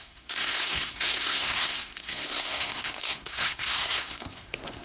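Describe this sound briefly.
Subway's paper sandwich wrapper crinkling and rustling as a sub is unwrapped by hand.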